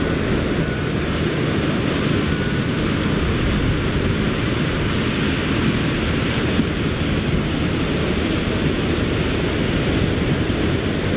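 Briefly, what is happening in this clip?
Tractor engine working steadily under load while its big tyres churn through standing water and mud, with continuous sloshing and splashing.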